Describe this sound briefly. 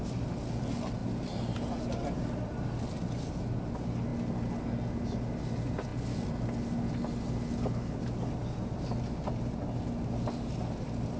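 Busy train-station platform ambience: a steady low hum under the chatter of a waiting crowd, with occasional faint clicks and footsteps.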